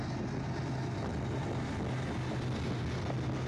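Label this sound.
freight train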